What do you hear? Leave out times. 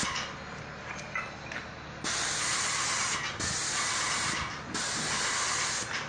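Vonder MPA 120 airless paint sprayer spraying undiluted acrylic sealer through a 517 tip at about 1,800 psi.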